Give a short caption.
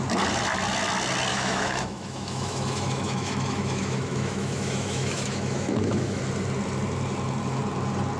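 Electric-motor-driven disc wood chipper running with a steady hum.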